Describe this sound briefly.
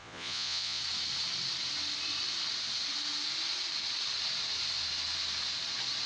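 Freshly washed mustard greens sizzling in hot oil in a karahi.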